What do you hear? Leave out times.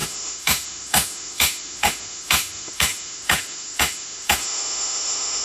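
Steady high insect chorus.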